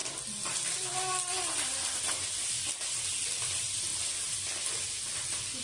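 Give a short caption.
Leafy greens sizzling in oil in a metal pan, stirred with a metal spoon that scrapes and clicks against the pan. The sizzle is a steady hiss.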